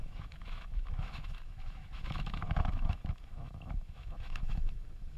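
Wind rumbling on the microphone, with irregular knocks and rustles as the rod and gear are handled against a plastic kayak.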